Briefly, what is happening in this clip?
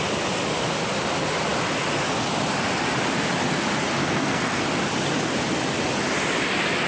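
Steady rush of water running over rocks in a shallow, rocky stream.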